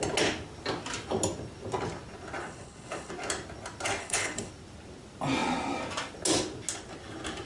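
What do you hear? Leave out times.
Irregular metal clicks and clanks as the perforated steel door arm of a garage door opener is handled and shifted at its joints.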